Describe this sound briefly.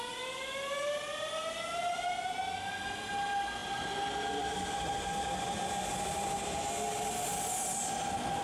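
Hanshin 5500-series electric commuter train pulling out of a station.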